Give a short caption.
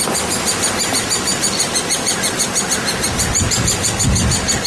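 Great spotted woodpecker nestlings begging from inside the nest hole.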